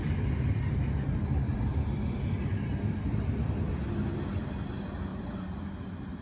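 Double-stack intermodal freight train rolling past, with a steady low rumble of steel wheels on rail. It fades near the end as the last well car goes by.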